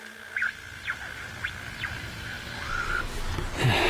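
Car radio being tuned between stations: a faint hiss with a steady whine and several brief whistling sweeps as the dial turns. A louder rush of noise rises near the end.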